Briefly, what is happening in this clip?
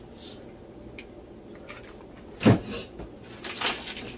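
Low kitchen room hum.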